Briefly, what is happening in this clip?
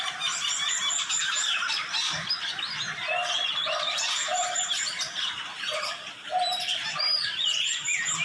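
Many small cage birds in a mixed aviary chirping and twittering over one another.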